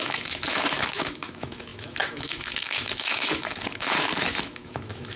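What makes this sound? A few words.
card wrapper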